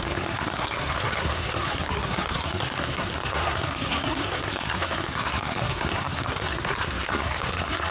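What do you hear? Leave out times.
Steady rain pattering on the shallow water and mud of a flooded rice field.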